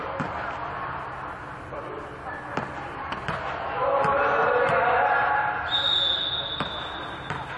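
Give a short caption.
Volleyball bounced on a hard gym floor: a string of sharp, irregular thuds that echo in a large hall, mixed with players' voices.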